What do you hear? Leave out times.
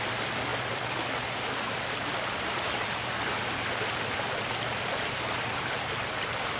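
Shallow stream flowing over a rocky riffle, a steady, unbroken rush of running water.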